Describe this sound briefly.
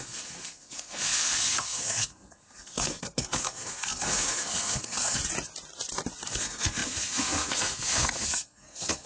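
Close handling noise of unpacking computer accessories: packing material rustling and crinkling, cardboard box scraping, and cables being handled. It comes as an irregular stream of crackles and knocks.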